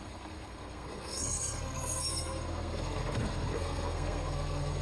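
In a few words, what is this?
garbage truck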